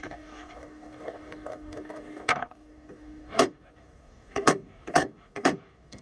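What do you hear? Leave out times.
A series of sharp knocks and clicks over a low steady hum.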